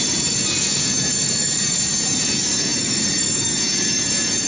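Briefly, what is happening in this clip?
Boxcars of a slow freight train rolling past close by, with a steady low rumble of steel wheels on rail.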